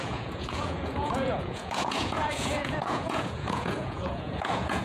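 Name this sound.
paddleball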